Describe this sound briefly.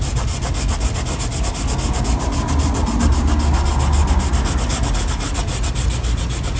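Pencil graphite shading on paper: faint, rapid back-and-forth scratching strokes that keep going steadily.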